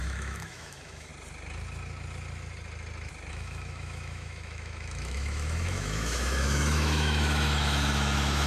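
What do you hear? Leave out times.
Heavy diesel engine idling.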